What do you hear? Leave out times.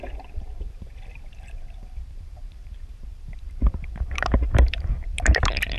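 Muffled underwater rumble and small ticks picked up by a submerged camera.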